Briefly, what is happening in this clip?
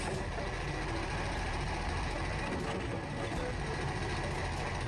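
Truck engine running with a loud, steady rumble.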